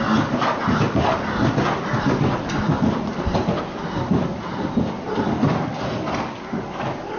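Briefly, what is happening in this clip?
A horse's hoofbeats on the sand footing of an indoor riding hall.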